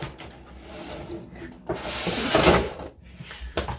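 Cardboard Funko Pop box being opened and its clear plastic inner tray slid out, with light rustling and a louder scraping rustle about halfway through, then a few small clicks.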